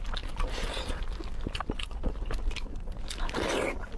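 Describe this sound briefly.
Close-miked, wet chewing and lip-smacking, with soft, fast clicks and crackles throughout. Mixed in are the squelch and rustle of plastic-gloved hands tearing thick, saucy meat apart.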